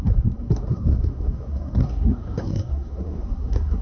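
Vehicle driving along a road: a steady low rumble with several irregular knocks and rattles from bumps in the surface.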